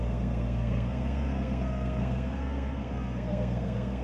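Propane-fuelled GC30S forklift engine running steadily as the truck handles a pallet, with a thin whine above the engine note that drifts slightly in pitch.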